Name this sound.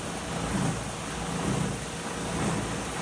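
cable granulator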